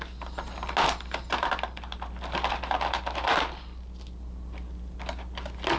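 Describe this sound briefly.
Action-figure plastic packaging being cut open and handled: irregular snips, clicks and crinkles of the plastic tray, with a few sharper clacks.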